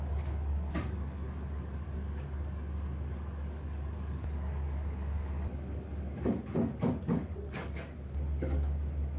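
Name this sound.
kitchen ventilation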